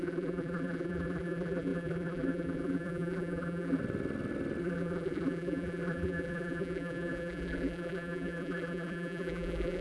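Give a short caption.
Steady engine noise: a dense low rumble with a constant thin high whine over it, hardly changing in pitch.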